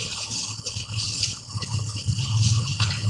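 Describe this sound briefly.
Thin dry roti being torn by hand into bite-sized pieces, an irregular run of light crackles and rustles as the brittle bread breaks, over a low steady hum.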